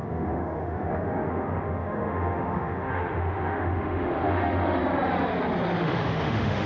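Three P-38 Lightnings flying over in formation, their twin Allison V-1710 V-12 engines running together as one steady drone that grows louder, with the pitch falling over the last few seconds as they pass overhead.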